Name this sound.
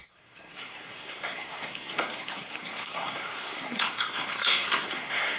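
footsteps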